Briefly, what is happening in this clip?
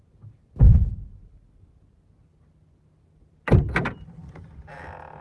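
A heavy thump.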